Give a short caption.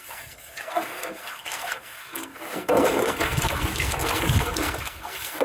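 A hand rubbing and pressing wet curd against the bottom of a large aluminium basin.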